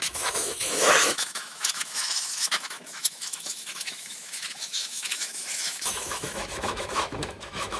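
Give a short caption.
Hand sanding of a mini motorbike's plastic tank cover with a sanding block.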